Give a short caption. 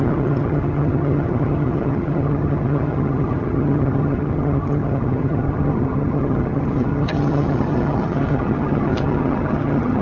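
A car's engine and tyre noise heard from inside the cabin while driving at a steady speed.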